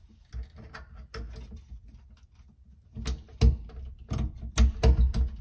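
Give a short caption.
Hand-handling noise from a kitchen faucet's side sprayer and its braided hose: clicks, taps and rattles against the sink deck and fittings.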